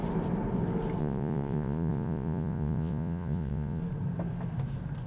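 Steady road and tyre noise heard inside a Tesla Model 3's cabin as the car slows from about 50 km/h toward a stop at a red light, a low hum that eases slightly near the end.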